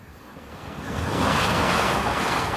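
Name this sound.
train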